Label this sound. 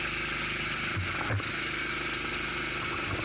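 kart engine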